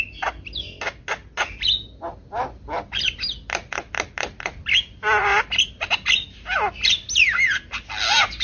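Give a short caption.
Young Javan myna singing a long, varied run of chattering notes, squawks and whistles, mixed with quick clicking notes.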